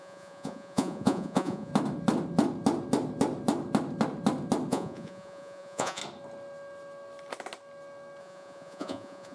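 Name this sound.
hammer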